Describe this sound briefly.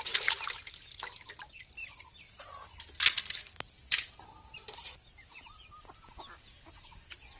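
Chickens clucking now and then.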